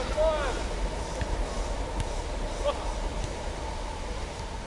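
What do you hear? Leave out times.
Footballers shouting to each other across the pitch.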